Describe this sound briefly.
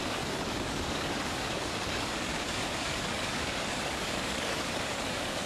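Water pouring over the spillway of the Jatiluhur Dam and falling into the spillway basin: a steady, unbroken rush of falling water that stays even throughout.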